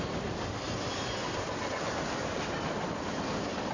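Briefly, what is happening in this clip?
Freight cars of a garbage train rolling past at close range: a steady, loud rumble and clatter of steel wheels on the rails, with faint wheel squeal now and then.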